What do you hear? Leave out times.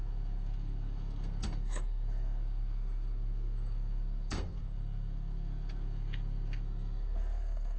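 Work truck's engine and drivetrain running steadily as it is driven, heard from inside the cab as a loud, constant low rumble.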